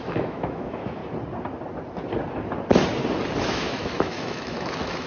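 New Year's Eve fireworks and firecrackers going off in a steady run of bangs and pops, some sharp and some dull. A loud bang about two and a half seconds in is followed by a hissing crackle.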